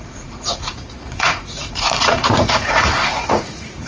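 A picture book's paper page being turned: a sharp flick about one and a half seconds in, then a couple of seconds of paper rustling and crinkling as it settles.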